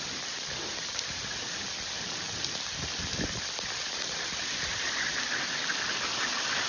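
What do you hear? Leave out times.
Heavy hail pelting down on the truck camper and the pavement around it, heard from inside the camper.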